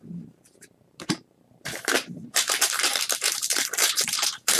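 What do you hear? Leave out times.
A foil trading-card pack wrapper being torn open and crinkled.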